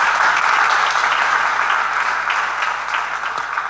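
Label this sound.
applause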